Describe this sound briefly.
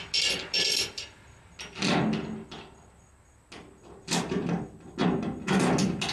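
Clicks, taps and knocks of a stainless steel flag pole bracket and its screws being handled against an aluminum column while the bracket is positioned and the screws are fitted by hand. They come in several short clusters with quiet gaps between them.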